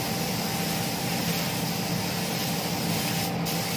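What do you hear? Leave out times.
Gravity-feed spray gun hissing as paint is sprayed onto motorcycle fairing panels, over the steady rush and hum of a water-curtain spray booth.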